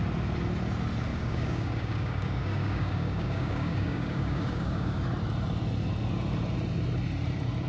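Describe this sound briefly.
ATV (quad bike) engine running steadily under way, heard close from the rider's own seat.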